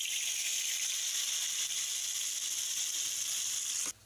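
Blended wet spice paste poured into hot oil in a wok, sizzling loudly with a steady hiss that cuts off suddenly near the end.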